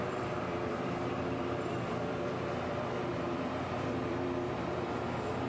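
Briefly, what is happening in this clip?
Corrugated cardboard production line machinery running: a steady mechanical din from rollers and motors, with a constant low hum and a steady higher tone.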